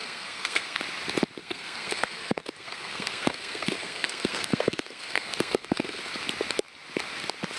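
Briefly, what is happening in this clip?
Steady monsoon rain falling, with many close drops ticking near the microphone.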